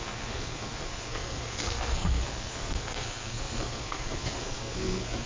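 Nerf FireStrike dart blaster being handled and fired: a soft thump about one and a half seconds in, then two sharp clicks close together and a few fainter ones, over a steady hiss.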